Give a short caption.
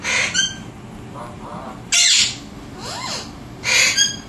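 Alexandrine parakeets squawking.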